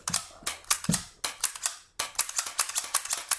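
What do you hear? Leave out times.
Rapid light metallic clicking from handling the pump handle and bolt of a Sheridan-based pump paintball pistol. A few uneven clicks come first.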